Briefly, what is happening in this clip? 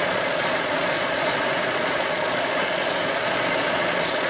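Capstan lathe running steadily with a constant whine, while emery cloth is held by hand against the spinning workpiece to polish it, giving a steady rubbing hiss.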